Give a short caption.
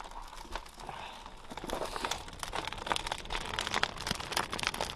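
A large wood bonfire crackling and popping.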